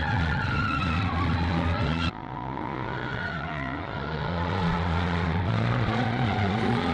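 A car doing a burnout: the engine revs up and down with its tyres squealing against the track. About two seconds in the sound turns suddenly quieter and duller, then goes on.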